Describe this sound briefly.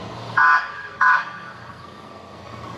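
Fire engine approaching with its siren.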